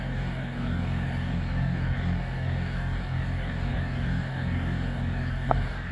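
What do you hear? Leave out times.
Compact farm tractor's engine running steadily while its front loader holds a heavy raised load.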